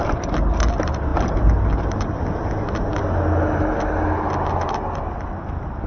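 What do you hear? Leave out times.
Road noise from riding an e-bike on wet streets: a steady rumble and hiss of tyres and wind.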